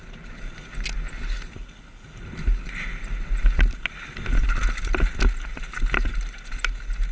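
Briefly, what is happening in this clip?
Mountain bike descending a rough dirt trail, heard from a camera mounted on the rider: wind buffeting the microphone and tyres rolling over dirt.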